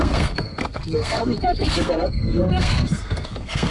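Wordless gasps and strained vocal sounds from people in a boat while a big largemouth bass is being fought on a bent spinning rod. A low steady rumble runs underneath, and a thin high whine holds through the middle.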